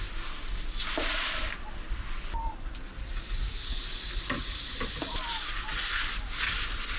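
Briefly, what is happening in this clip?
Hissing and crackling over a steady low rumble, coming in surges.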